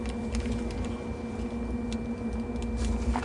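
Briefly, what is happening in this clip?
Gloved hands turning and breaking up worm-bin bedding of compost, leaves and shredded newspaper, giving soft rustling with many small scattered crackles. Under it runs a steady hum.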